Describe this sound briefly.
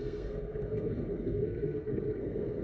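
Underwater recording of a boat's engine and propeller carried through the water: a steady hum with a strong low tone over a rumble.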